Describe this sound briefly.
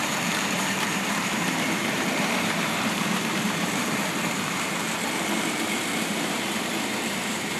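Tri-ang 00 gauge model train, the 'Albert Hall' locomotive hauling a rake of goods wagons, running along the track.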